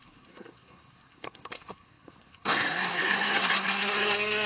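Electric countertop blender switched on about halfway through, its motor starting suddenly and running with a loud steady hum as it churns watermelon chunks and ice in a glass jar. A few light clicks just before, as the lid is fitted.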